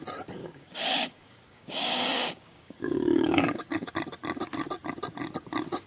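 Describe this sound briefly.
A large animal calling: three long, rough calls.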